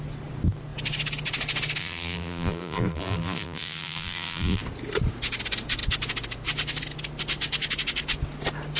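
Kitchen sponge scrubbing a top coat onto a thin aluminium-wire coil on a planar speaker membrane, in runs of quick rubbing strokes, several a second, starting about half a second in.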